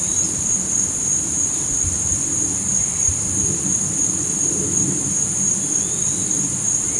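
A late-summer chorus of field insects giving a steady, unbroken high-pitched trill.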